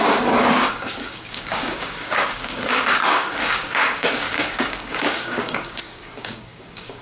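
A cardboard box being torn open by hand: tape ripping and cardboard flaps scraping and rustling in irregular bursts, dying down after about six seconds.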